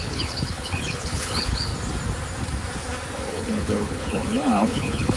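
Many honeybees buzzing around an open hive with a frame of bees held up: a steady hum.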